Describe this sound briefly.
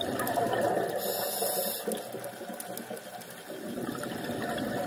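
Scuba diver breathing through a regulator underwater.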